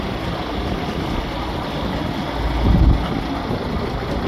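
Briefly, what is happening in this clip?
Diesel engine of a Renault G300 truck idling steadily, with two short low rumbles.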